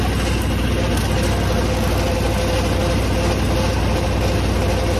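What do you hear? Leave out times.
Władimiriec T-25 tractor's two-cylinder air-cooled diesel engine running steadily.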